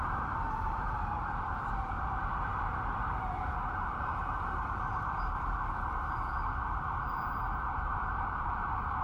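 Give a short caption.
Emergency vehicle siren over a low city rumble. It opens with a falling wail.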